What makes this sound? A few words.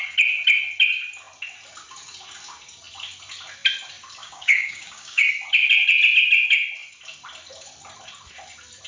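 bulbul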